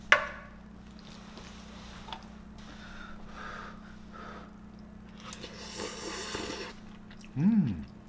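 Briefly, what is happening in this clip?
Wooden chopsticks clicking against a ceramic bowl and moving through saucy glass noodles: a few sharp clicks among softer clatter.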